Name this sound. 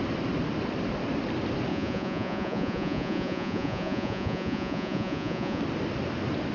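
rushing water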